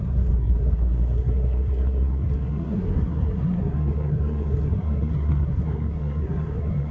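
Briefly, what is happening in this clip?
Ford Mondeo TDCi diesel engine and drivetrain heard from inside the cabin while driving slowly, with a deep rumble that comes and goes in long stretches as the revs change. This is the noise on changing down gears that the owner suspects comes from a worn dual-mass flywheel or a clutch release bearing.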